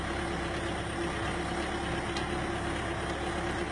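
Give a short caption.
Vehicle engine running steadily while driving, with an even drone throughout.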